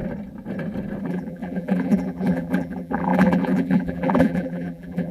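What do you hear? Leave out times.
Chain-link fence wire being worked by hand: irregular small clicks, taps and scrapes of metal mesh as it is twisted and moved, with a couple of brief lulls.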